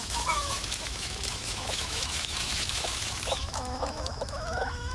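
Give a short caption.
A flock of hens clucking and calling as they forage, many short overlapping calls.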